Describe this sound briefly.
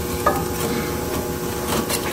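Scattered light clicks and knocks of an oil filter wrench and hands working at a tight, hard-to-turn oil filter under the car.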